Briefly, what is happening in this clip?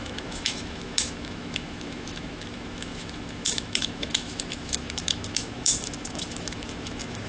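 Sharp little clicks and snaps of the computer mouse's plastic shell and parts being handled and fitted together.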